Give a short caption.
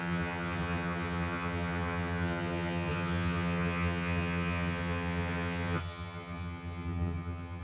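Tractor engine running steadily while pulling a groundnut seed planter, heard close up on the machine.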